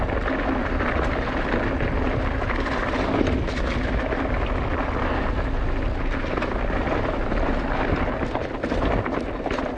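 Mountain bike rolling fast downhill over loose rock and gravel: steady tyre noise on the rough trail, peppered with many small clicks and rattles from stones and the bike, over a continuous low wind rumble on the microphone.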